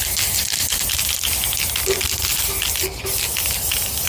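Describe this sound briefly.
Aerosol spray-paint can spraying.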